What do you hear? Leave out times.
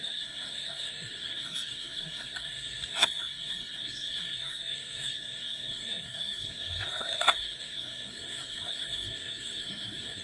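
Steady, high-pitched insect chorus droning without a break, with a few short crackles now and then.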